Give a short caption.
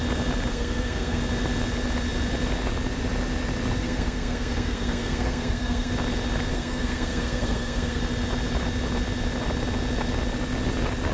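Twin electric motors and propellers of a My Twin Dream FPV model plane in cruise, heard from the onboard camera: a steady, unbroken hum.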